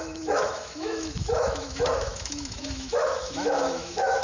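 A dog barking over and over, about two short barks a second.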